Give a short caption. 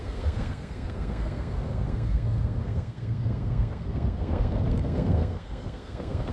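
Wind buffeting the microphone aboard a moving tour boat, rumbling and gusting, over the rush of lake water along the hull.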